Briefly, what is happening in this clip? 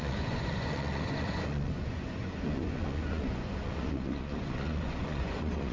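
Kashima Rinkai Railway 6000-series diesel railcar running under way, heard from inside the passenger cabin.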